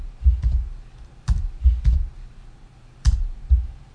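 Computer keyboard keys pressed in several short groups of two or three keystrokes, each with a dull thud, as lines of code are pasted in.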